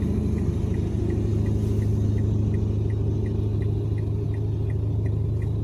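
Steady low rumble of a car driving on a rough dirt road, heard inside the cabin, with a faint regular ticking about three times a second.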